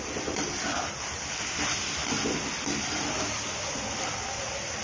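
Sarson ka saag being fried down in a metal kadhai, a steady sizzle as a metal spatula stirs and scrapes through the greens. Two sharp clinks of the spatula against the pan, about half a second in and about three seconds in.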